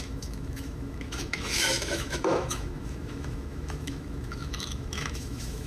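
Pringles can being handled: a short scraping rustle about one and a half seconds in, then a single sharp click.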